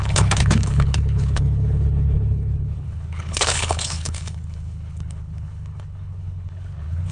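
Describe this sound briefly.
A car engine running low and steady while its tyre rolls slowly over small objects and crushes them: several bursts of cracking, crunching and clinking, first from a string of metal-caged lantern fairy lights and later from plastic toy cases.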